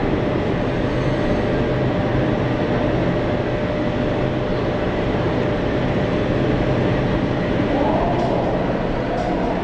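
Steady loud rushing noise with a low mechanical hum and a thin steady tone, the sound of running machinery such as the aquarium's pumps and ventilation.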